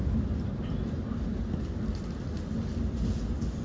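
Steady low rumble heard from inside a London Tramlink tram as it runs along street track.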